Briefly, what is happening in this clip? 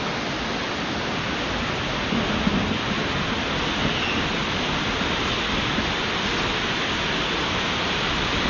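Steady rush of a fast-flowing river running high, a continuous even noise.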